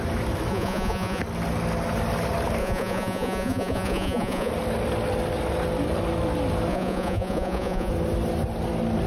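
A small motorized boat on a pond, its motor humming steadily at one constant pitch under a loud, even rush of noise.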